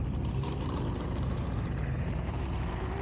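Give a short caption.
Cars driving past one after another as they pull out of a lot, their engines revving with the pitch rising as they accelerate away.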